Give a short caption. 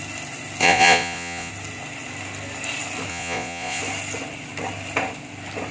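Cooked goat trotters being added to a clay pot of gravy and stirred in with a wooden spoon.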